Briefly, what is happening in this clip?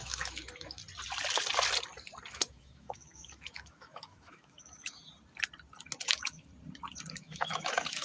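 Water sloshing and splashing in uneven surges as a hand swishes a plastic toy race car back and forth in a tub of muddy water, with scattered small clicks and drips.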